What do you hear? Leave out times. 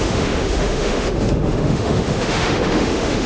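Wind buffeting the microphone and the rumble of a Rocky Mountain Construction hybrid roller coaster train running fast over its steel-topped track.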